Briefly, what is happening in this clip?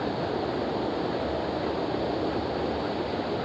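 Steady rush of falling water from an artificial waterfall.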